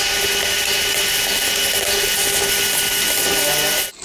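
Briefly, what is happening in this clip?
Rice noodles sizzling in a nonstick frying pan as they are stir-fried, with a spatula scraping and tossing the food.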